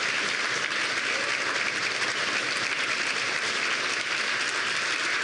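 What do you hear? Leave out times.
Large auditorium audience applauding steadily.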